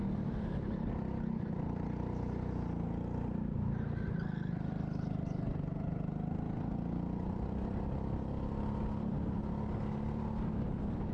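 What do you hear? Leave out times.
Go-kart engine running hard under the driver, its note rising and falling again and again as the kart speeds up on the straights and slows into the corners.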